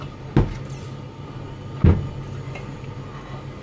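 Two light knocks about a second and a half apart as objects such as a plastic butter tub are set down on a kitchen counter, over a faint steady low hum.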